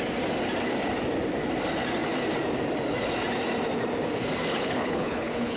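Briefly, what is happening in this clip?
Amtrak Auto Train passing close at speed.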